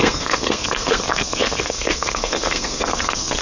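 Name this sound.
chewing food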